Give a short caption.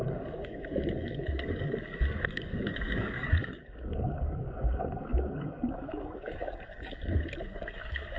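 Muffled water sloshing and gurgling heard through a camera held underwater, with irregular low knocks and swells.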